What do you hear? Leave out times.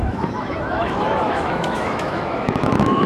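Aerial fireworks shells bursting.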